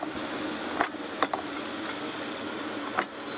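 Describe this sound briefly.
Hand-lever bench shear cutting lengths of steel speedometer-cable wire: about a dozen sharp metallic snaps and clinks at irregular intervals, some with a short high ring, over a steady hiss.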